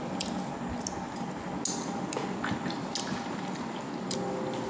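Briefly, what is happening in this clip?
Chopsticks and china bowls clicking now and then on a metal serving tray at a meal, about seven sharp clicks in all.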